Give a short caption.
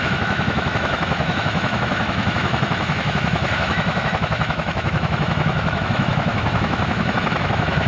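Boeing CH-147F Chinook tandem-rotor helicopter running on the ground with both rotors turning: a steady, rapid rotor beat under a constant high whine from its turbine engines.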